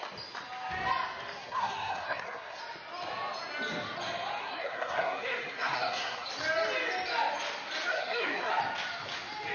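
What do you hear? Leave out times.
Basketball dribbled on a hardwood gym floor, with players' voices calling out across the court, all echoing in a large gym.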